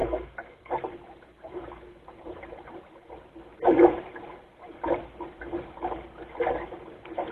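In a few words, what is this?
water on hull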